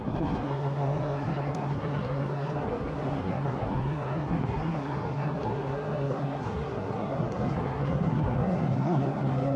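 Distant jet airliner engines running at taxi power: a steady low hum with a few held tones, under wind noise on the microphone.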